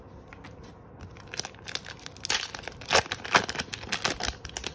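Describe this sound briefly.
A foil Pokémon card booster pack torn open and crinkled by hand.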